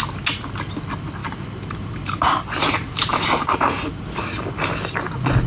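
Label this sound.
chewing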